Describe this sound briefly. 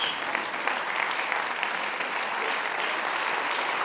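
Audience applauding.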